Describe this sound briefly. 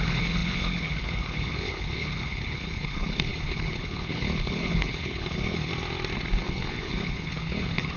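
Dirt bike engine running under load and revving up and down with the throttle over a rough dirt trail, heard from the rider's helmet camera with wind and rattle.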